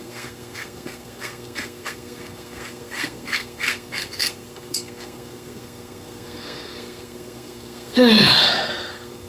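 Soft, irregular rustles of hands working through long dreadlocks, a little louder two and a half to four and a half seconds in. Then a breath in and a loud sigh that falls in pitch, about eight seconds in.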